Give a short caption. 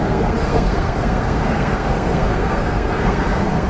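Steady road and engine noise inside the cab of a Dodge Power Wagon pickup truck cruising at highway speed.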